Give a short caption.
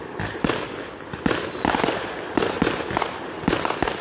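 Fireworks going off in a rapid, continuous string of bangs and crackles.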